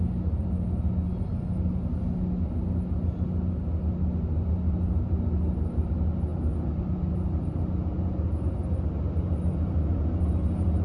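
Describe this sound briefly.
Diesel passenger locomotive running steadily close by, a deep, even hum.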